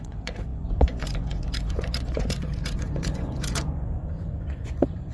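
Socket ratchet clicking in uneven runs while a half-inch nut on an AC line fitting at the condenser is turned loose, stopping about three and a half seconds in.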